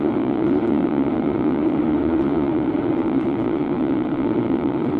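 Steady road and engine noise inside a moving car's cabin, cruising at an even speed.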